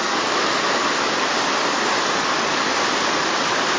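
Rain-swollen river rapids rushing over rocks: a steady, loud whitewater noise without a break.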